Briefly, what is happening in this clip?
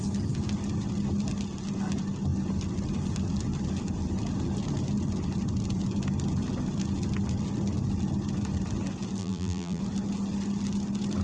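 Steady drone of a car driving on a wet road, heard from inside the cabin: an even engine hum under the hiss of the tyres.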